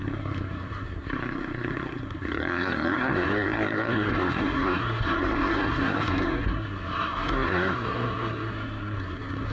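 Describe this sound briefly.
A 140cc pitbike's single-cylinder four-stroke engine being ridden off-road.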